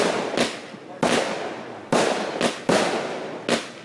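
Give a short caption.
Aerial fireworks shots bursting in quick succession: about two dozen sharp bangs at uneven intervals, some in quick pairs.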